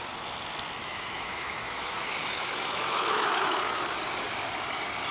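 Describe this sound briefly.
Radio-controlled 1:10-scale cars driving laps of an asphalt track: a high motor whine that rises and falls as the cars pass, over a steady hiss.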